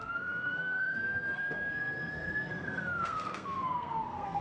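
Fire engine siren in a slow wail: it rises over about three seconds, falls, and starts to rise again near the end. A few short clicks come about three seconds in.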